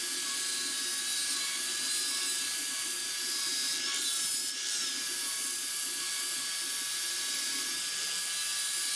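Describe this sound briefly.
Handheld angle grinder with a sanding disc running at a steady high whine, with a sanding hiss as the disc works the surface of a wooden vase spinning on a lathe. The sound dips briefly a few times.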